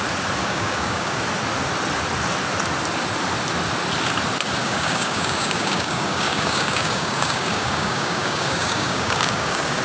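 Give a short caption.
River water rushing, a steady, even sound with a few faint ticks over it.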